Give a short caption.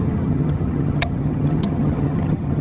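Airbus A320 cabin noise in flight on the landing approach: the jet engines and rushing air make a steady low rumble.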